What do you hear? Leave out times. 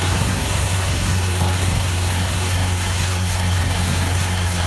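Engine of an all-terrain vehicle on big low-pressure tyres running under load as it crawls through mud, its pitch shifting and dipping as it drives.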